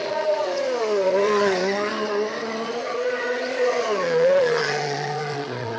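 Ferrari Formula 1 car's turbocharged V6 engine revving up and down while it spins doughnuts, with the rear tyres spinning and screeching.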